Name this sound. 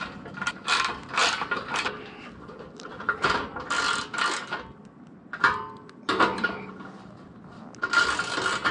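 screwdriver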